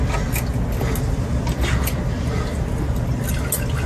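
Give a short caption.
Scattered sharp metallic clicks of a 10 mm wrench on a rear drum brake's bleeder valve as it is tightened after bleeding, over a steady low rumble.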